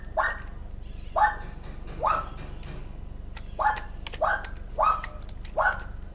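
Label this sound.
dog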